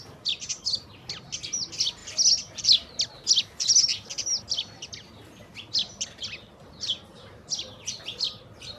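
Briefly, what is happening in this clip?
A flock of Eurasian tree sparrows chirping while they feed.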